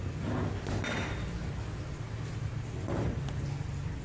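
Sharp metal knocks and clinks from a motorcycle's steel steering stem and lower triple clamp being handled and shifted: two close together about a second in and a fainter one around three seconds in, over a low steady hum.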